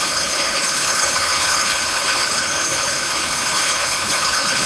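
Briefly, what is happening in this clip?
Portable spot carpet cleaner running steadily, its suction motor giving a constant whirring hiss with several steady high tones and no change in pitch.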